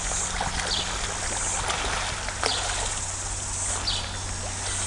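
River water flowing, with insects buzzing high over it and a short falling chirp every second or so.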